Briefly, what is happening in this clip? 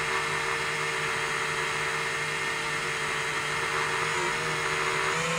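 5-inch FPV quadcopter's brushless motors and props whining, the pitch sweeping up and down with the throttle.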